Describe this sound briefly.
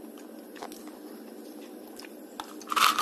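Sugar-coated chewing gum balls being crunched between the teeth.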